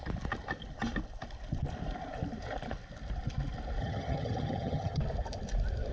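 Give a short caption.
Underwater sound picked up by an action camera in its housing during a freedive.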